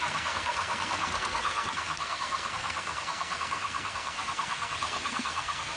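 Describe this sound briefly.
Märklin HO Union Pacific Mikado 2-8-2 steam locomotive model running on the layout, its sound giving a fast, even rhythmic chuff.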